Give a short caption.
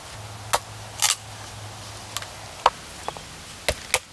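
Knife blade (a Mora Garberg) shaving curls down a thin wooden stick pressed against a log to make a feather stick.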